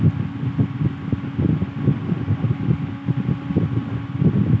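Fan running with a steady hum, its airflow buffeting the microphone in uneven low rumbles that settle at the very end.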